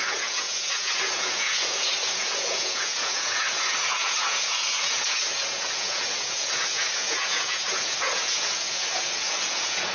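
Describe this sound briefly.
A workshop vacuum runs steadily, drawing through a hose on the mitre saw's dust port.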